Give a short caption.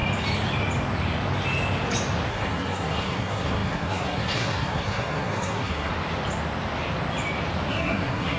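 Small birds giving repeated short chirps over the steady rush of a shallow creek flowing over stones.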